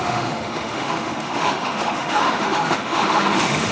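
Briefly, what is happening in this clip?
Case 850G crawler dozer's diesel engine running steadily, its note shifting at times as the blade is raised and angled.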